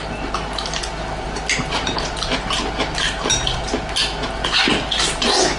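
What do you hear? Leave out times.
Close-up eating sounds: chopsticks clicking and scraping against ceramic plates and a glass rice bowl, with chewing and mouth sounds.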